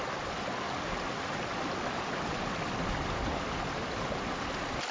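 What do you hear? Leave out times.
Ocean surf washing onto a beach, with wind blowing over the microphone.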